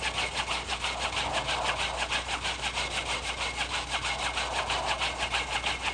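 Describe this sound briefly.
Red stretch wrap being pulled off and wound tightly around a freshly epoxied knife handle to clamp the glue-up.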